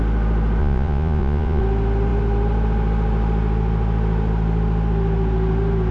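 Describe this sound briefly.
Old forklift engine started: a few clicks.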